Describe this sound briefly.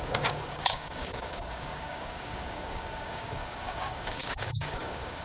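Small clicks, taps and scrapes of lens parts and a small screwdriver being handled while a Sigma 10-20mm lens is reassembled.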